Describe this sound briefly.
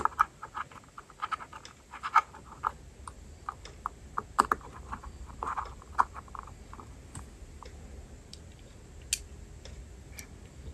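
Irregular small clicks and taps from the parts of a TopB mechanical fidget being handled and fitted together with nylon balls.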